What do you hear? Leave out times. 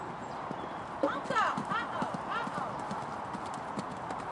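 A horse cantering on sand footing: a run of hoofbeats.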